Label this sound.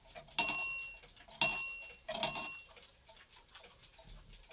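clock bell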